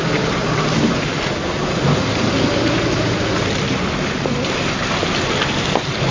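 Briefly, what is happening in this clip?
Wind rushing over the microphone.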